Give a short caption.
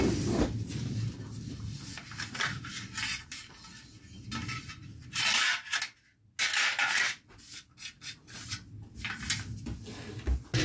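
Unpacking a table saw from its box: irregular knocks, clacks and rustling as packaging and parts are handled and set down.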